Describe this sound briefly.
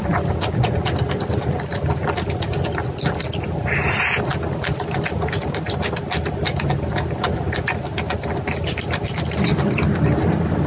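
A person eating: chewing with scattered light clicks and taps of utensils against dishes.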